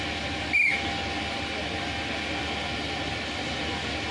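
Heavy machinery running with a steady low rumble and a faint steady hum, and one short high-pitched squeak a little under a second in.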